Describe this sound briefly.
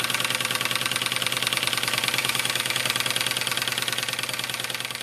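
Märklin 1904 compound live-steam toy traction engine running steadily with a fast, even beat.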